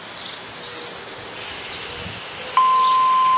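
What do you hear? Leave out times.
Two-tone sequential paging tones, the kind sent over radio to set off an outdoor warning siren.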